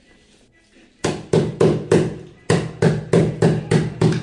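Cleaver pounding lemongrass stalks on a cutting board to crush them: a steady run of sharp knocks, about four a second, starting about a second in, with a brief pause partway through.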